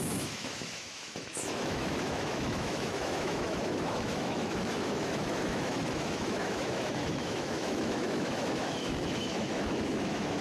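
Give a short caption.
Fireworks going off at close range in a dense, continuous run of rapid crackling pops.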